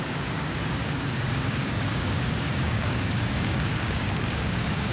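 Falcon 9 first stage's nine Merlin 1D engines firing just after liftoff: a steady, dense rocket rumble.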